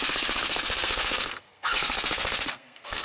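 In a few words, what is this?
airsoft gun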